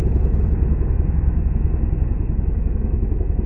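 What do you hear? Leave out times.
Rally cars' turbocharged four-cylinder engines at full throttle on snow stages, the engine note stepping in pitch with gear changes as each car approaches and passes.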